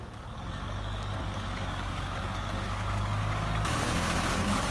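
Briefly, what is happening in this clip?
Kubota tractor's diesel engine running a rotary tiller through flooded paddy mud, with a steady whine over the engine note.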